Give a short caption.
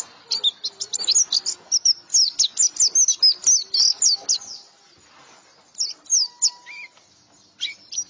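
A white-eye (pleci) singing the 'ngekek' style.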